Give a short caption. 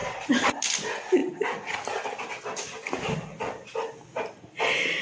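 Saint Bernard puppy panting in short, irregular breaths as it plays on a bed.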